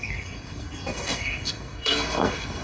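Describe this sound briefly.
Metal spatula scraping and knocking against an aluminium wok as dry semolina is stirred and roasted, in irregular clicks and scrapes. Birds call now and then in the background.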